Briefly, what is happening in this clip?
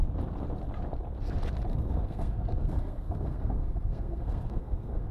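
Downhill mountain bike rattling and knocking as it rides fast over rocky singletrack, under a steady rush of wind on the microphone.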